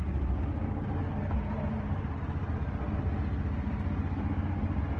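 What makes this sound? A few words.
boat engine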